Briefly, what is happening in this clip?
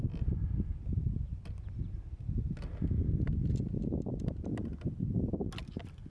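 Rumbling wind and handling noise on a handheld camera's microphone, with many small clicks and knocks.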